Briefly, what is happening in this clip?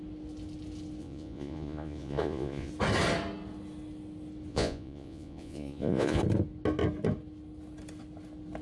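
Kitchen handling noises.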